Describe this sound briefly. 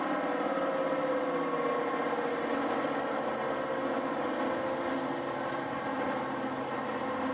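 Class 55 Deltic diesel locomotive with its two Napier Deltic engines running as it hauls a train of tank wagons slowly past.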